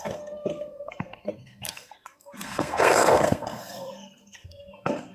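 A loud wet slurp about two and a half seconds in, as runny dal is sucked off the fingers. Around it are quieter scrapes and small smacks of fingers wiping a steel plate, and mouth clicks.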